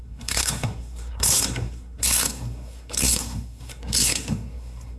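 Socket ratchet with a hex bit socket clicking in five short runs, about one a second, as it is swung back and forth to drive in a handlebar riser clamp bolt.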